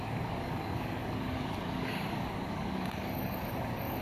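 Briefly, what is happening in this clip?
Diesel engine of a Scania K410 double-decker coach running at low revs as the coach pulls slowly away, a steady low hum.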